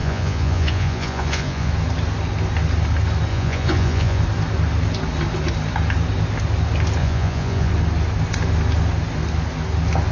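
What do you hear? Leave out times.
Battered grass carp pieces deep-frying in a pan of hot oil: a steady sizzle with scattered pops and crackles.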